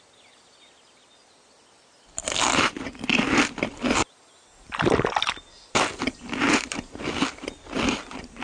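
Crunching and chewing of seeds being eaten, heard as a quick irregular run of crunchy bites that starts about two and a half seconds in, after a faint hiss.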